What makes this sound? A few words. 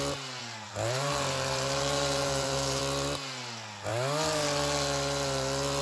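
chainsaw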